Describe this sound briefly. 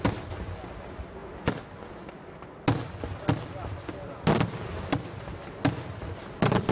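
Daytime fireworks display.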